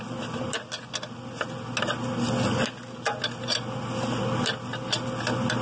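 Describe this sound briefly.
Irregular metallic clicking and ticking of a 17 mm wrench turning out a turbocharger mounting bolt, with rustling of plastic between the clicks.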